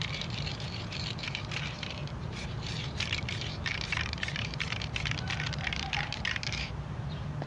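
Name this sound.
spray can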